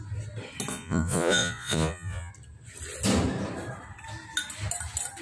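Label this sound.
spoon and bowl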